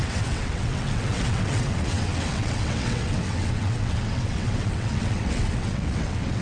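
Double-stack container well cars of a Union Pacific intermodal train rolling past, a steady low rumble of steel wheels on rail.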